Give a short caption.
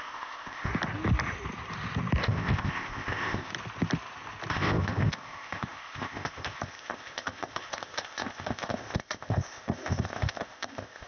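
Hail and rain pelting the house and yard: a steady patter dense with irregular sharp clicks of stones striking hard surfaces.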